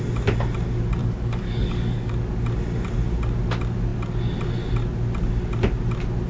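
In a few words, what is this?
room hum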